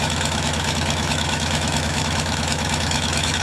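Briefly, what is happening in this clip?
Rotec radial aircraft engine idling steadily, turning the propeller.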